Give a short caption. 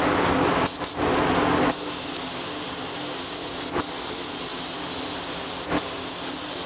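SATA gravity-feed paint spray gun hissing as compressed air atomises paint onto the car body, the trigger pulled on and off.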